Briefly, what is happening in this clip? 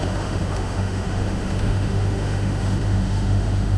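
Soft-drink dispenser running with a steady hum while cola pours into a paper cup.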